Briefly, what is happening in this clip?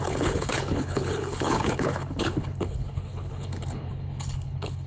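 Plastic containers and packaged items being handled and shifted about in a cardboard box.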